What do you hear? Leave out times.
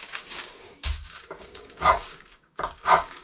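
A knife cutting slits in a strip of baking parchment against a kitchen worktop.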